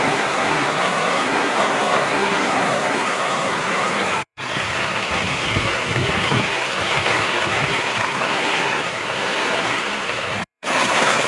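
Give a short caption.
Heavy rain falling on leaves and ground, a steady hiss.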